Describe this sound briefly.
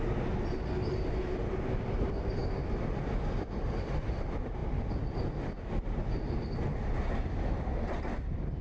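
JR East E233-series Chūō Line electric train pulling out and accelerating past, its motor whine slowly rising in pitch over the rumble of the wheels on the rails.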